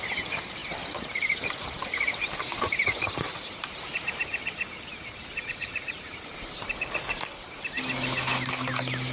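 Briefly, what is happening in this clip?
A songbird singing: a quick run of down-slurred whistles.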